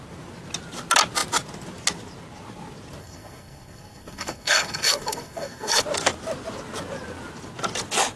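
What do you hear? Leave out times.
Wooden boards and a plastic ruler being handled on a stone bench, with scattered knocks and clicks.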